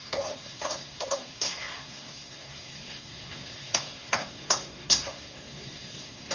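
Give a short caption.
Chopped onion sizzling as it fries in a wok, stirred with a utensil that clicks and scrapes against the pan.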